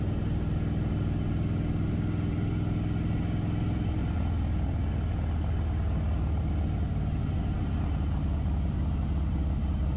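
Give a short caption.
Harley-Davidson Fat Boy Lo V-twin engine running under way, a steady low engine note that shifts in pitch a few times as the throttle and gears change.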